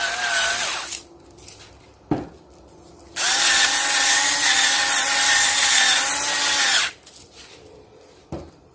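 Electric spice grinder running in two bursts, a steady motor whine over the hiss of grinding. The first burst stops about a second in; the second runs for about three and a half seconds in the middle. A sharp knock comes between the bursts, and a smaller one near the end.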